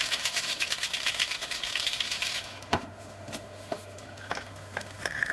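Metal cocktail shaker being shaken hard, ice rattling inside in a fast, dense rhythm, stopping abruptly about two seconds in. A few sharp clicks and knocks follow.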